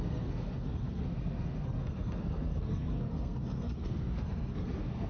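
Owner-type jeep on the move, heard from inside its rear cabin: a loud, steady rumble of engine and road noise with a rushing hiss of air over it.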